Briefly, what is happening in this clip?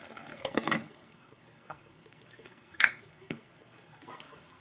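Soup of bottle gourd, clams and prawns bubbling in a pot.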